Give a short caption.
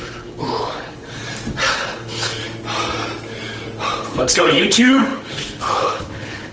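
A man breathing hard during fast side-to-side ice-skater bounds.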